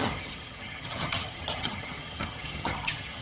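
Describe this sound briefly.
Packing being handled while a 3D printer's frame parts are lifted from the box: foam inserts and cardboard scraping and rubbing.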